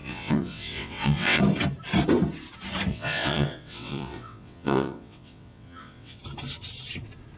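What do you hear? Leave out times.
Fuel filler tube being worked loose and pushed through the underbody by hand: irregular rubbing and scraping with scattered knocks.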